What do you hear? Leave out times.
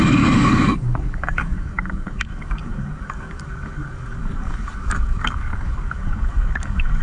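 Scuba diver breathing underwater through a regulator.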